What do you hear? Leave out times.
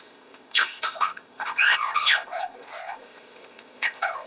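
Two girls laughing hard: high-pitched squeals and giggles in several bursts, with short pauses between.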